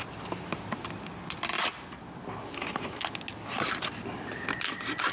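An old carbon-steel Puma hunting knife slicing into a fibrous palm bract: several short cutting strokes at irregular intervals, the loudest about one and a half seconds in.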